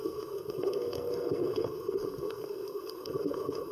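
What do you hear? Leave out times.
Muffled underwater ambience heard through a waterproof camera housing: a steady low rushing hum with scattered sharp clicks and crackles.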